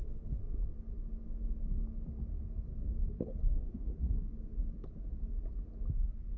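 Low, muffled rumble and gurgle of water against a camera held underwater, with a faint steady hum and a few light ticks. Near the end it grows louder and busier as the camera breaks the surface.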